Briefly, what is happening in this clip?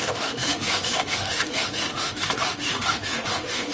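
Metal spoon scraping quickly round a heavy-bottomed metal kadhai in fast, even strokes, stirring powdered sugar into a thin cornflour mixture.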